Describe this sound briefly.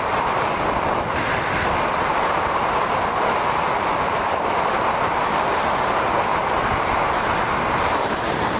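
Steady rush of wind and road noise from a motorcycle cruising at motorway speed, heard through a camera mounted on the bike.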